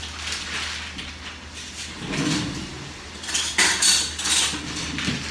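Kitchen handling clatter: a few sharp knocks and clicks, the loudest a little past the middle, with a dull low rumble about halfway, over a steady low hum.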